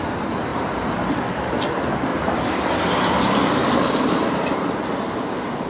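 Street traffic noise: a steady hiss of passing cars, swelling as a vehicle goes by about two and a half seconds in and then fading.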